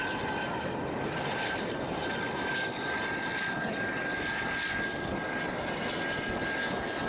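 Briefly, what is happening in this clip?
Light military helicopter, a Gazelle, flying low: its turbine whines at one steady high pitch over a dense rotor and engine rumble.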